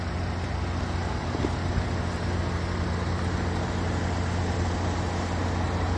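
A vehicle engine idling: a steady low hum that does not change, under a constant hiss of outdoor noise.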